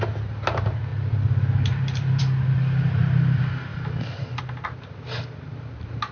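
A low steady hum that swells and then fades out about four seconds in, with scattered sharp clicks and taps of a screwdriver and hands on a car radiator fan motor and its plastic shroud.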